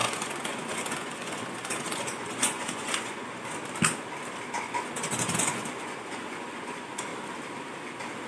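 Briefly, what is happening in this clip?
Beyblade spinning top whirring on the plastic floor of a Beyblade Burst stadium.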